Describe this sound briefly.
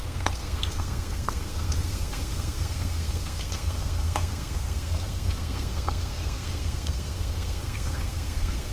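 Cornmeal-coated fish pieces deep-frying in a saucepan of hot oil: a steady sizzle with frequent small crackles and pops, starting as the first pieces go in, over a steady low hum.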